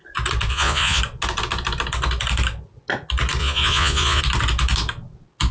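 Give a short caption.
Typing on a computer keyboard: a few scattered key clicks.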